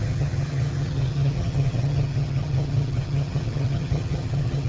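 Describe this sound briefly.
Kawasaki GPZ900R's inline-four engine idling steadily through an aftermarket Tsukigi exhaust.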